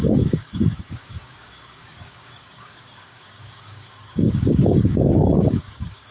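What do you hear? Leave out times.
Knife chopping raw fish on a plastic cutting board.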